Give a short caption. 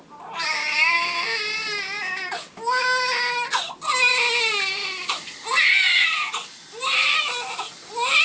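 Newborn baby crying during a diaper change.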